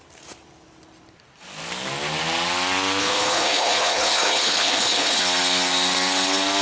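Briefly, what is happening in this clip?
Homemade grass trimmer, a 775 DC motor on 24 volts spinning a steel-plate blade.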